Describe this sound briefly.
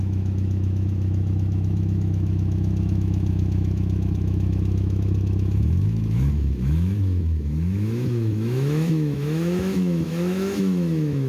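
Subaru EA81 flat-four engine in a VW Beetle idling steadily.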